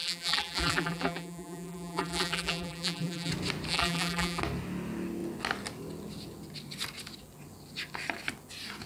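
Folded paper instruction manual being unfolded and flipped by hand: crisp paper crackling and rustling in quick, irregular bursts, busiest in the first half and again near the end.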